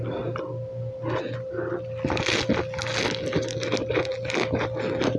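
Fresh lettuce leaves rustling as they are handled, then, from about two seconds in, crisp crunching as a lettuce wrap of dry-fried pork adobo is bitten and chewed. A faint steady hum lies underneath.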